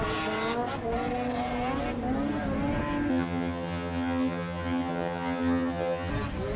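Racing engines revving hard as several craft speed across a lake throwing spray. Their overlapping pitches rise and fall as they pass.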